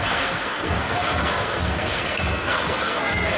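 A basketball being dribbled on a hardwood court: a series of low thuds over the murmur of an arena crowd.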